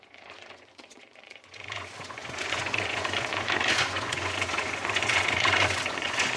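Small electric concrete mixer running, its drum churning water and leftover concrete with a steady hum and rough sloshing, starting about two seconds in. A wooden screed board scrapes over the wet concrete at the same time.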